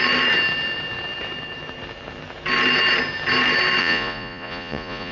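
Desk telephone bell ringing: one ring near the start, then two short rings in quick succession about two and a half seconds in, with ringing hanging on between them.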